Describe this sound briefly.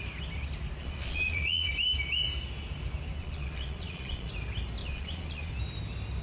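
Wild birds calling.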